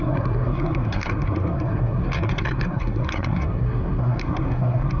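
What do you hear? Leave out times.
Mountain bike rolling fast down a paved road, heard from a camera riding along: a steady loud rumble of wind on the microphone and tyres on asphalt, with a hum that rises slightly in pitch and frequent small rattles and clicks from the bike over bumps.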